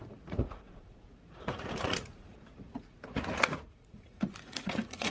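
A refrigerator's freezer drawer being pulled open with a knock, then frozen food bags rustling and clattering as an ice cream cup is taken out from among them.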